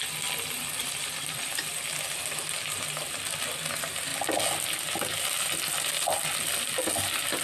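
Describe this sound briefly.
Rice, onions and green peas sizzling in a hot pot while a wooden spatula stirs them, with a steady hiss.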